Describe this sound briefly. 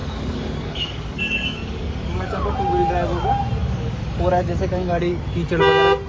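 A steady low rumble of vehicle noise under voices.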